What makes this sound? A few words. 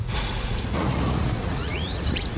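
birds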